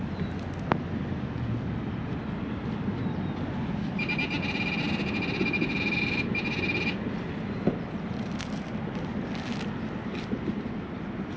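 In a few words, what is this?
pinpointer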